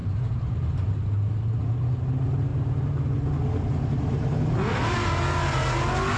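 Deep, steady race-car engine rumble, then an engine revs up sharply about five seconds in and holds at high revs.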